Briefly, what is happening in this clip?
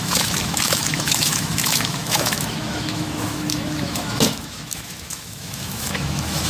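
Wet sand-cement lumps squeezed and crumbled by hand in a basin of water.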